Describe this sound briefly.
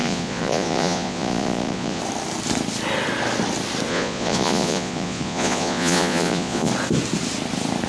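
A kitten purring faintly and steadily, with scattered soft taps and rustles as it tussles with a cloth toy on the carpet.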